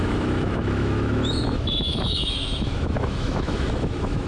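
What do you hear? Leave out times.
Motorcycle engine running at road speed, with heavy wind noise on the microphone.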